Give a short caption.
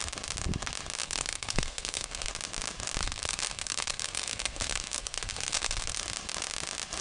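Weco Überraschungsvulkan, a small Class 2 firework fountain, burning.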